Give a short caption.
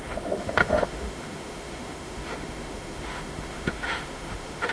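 Handling noise.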